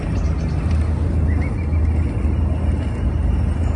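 Steady low outdoor background rumble with a constant low hum, and a few faint high chirps about one and a half seconds in.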